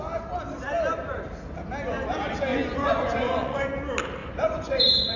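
A referee's whistle gives one short blast near the end, starting the wrestling bout. Voices talk over it in an echoing gymnasium, and there is one sharp knock a little before the whistle.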